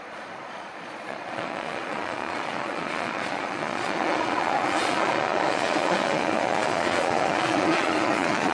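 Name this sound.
train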